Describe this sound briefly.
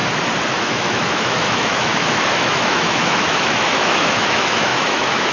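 Heavy rain pouring down in a thunderstorm, a dense, steady hiss.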